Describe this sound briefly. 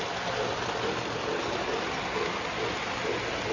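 O-scale model steam train running on three-rail track: a steady rolling hiss and rumble of the wheels.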